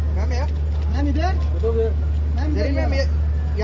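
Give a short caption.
Steady low rumble of an idling vehicle engine, with people talking and calling out in short bursts over it.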